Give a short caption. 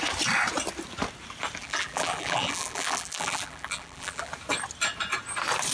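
Scattered clicks, knocks and rustling from hands-on work under a pickup truck: step-bar hardware being handled, and a person shifting and getting up on gravel and a plastic sheet.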